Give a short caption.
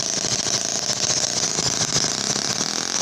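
A few clicks.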